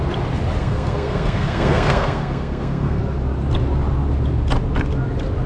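City street ambience: a steady low rumble of traffic, with a vehicle passing close by about one and a half seconds in, and a few sharp clicks later on.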